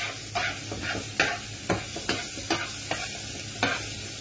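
Chicken hash with egg sizzling in a non-stick frying pan while a slotted spatula stirs and scrapes it around, about two scrapes a second over the steady frying hiss.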